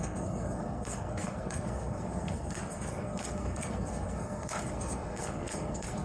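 A tarot deck being shuffled by hand: faint, scattered flicks and clicks of cards against each other, with one sharper snap about four and a half seconds in.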